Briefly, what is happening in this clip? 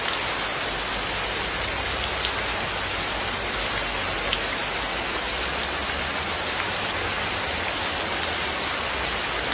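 Steady rain falling.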